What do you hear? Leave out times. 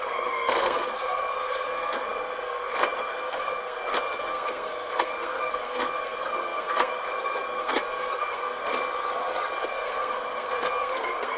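Hydraulic excavator running under work, heard from inside the operator's cab: a steady engine-and-hydraulic whine whose pitch sags briefly a few times, with frequent clicks and rattles over it.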